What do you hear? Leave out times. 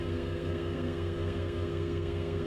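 Tour boat's engine running steadily under way: a constant low drone with a steady hum of tones above it, unchanging in pitch and level.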